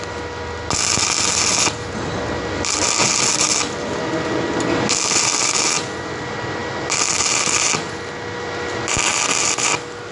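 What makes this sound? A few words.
welding arc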